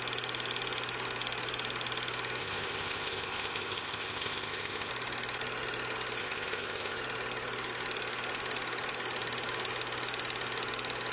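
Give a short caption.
8mm film projector running: a steady mechanical whir and hum that does not change.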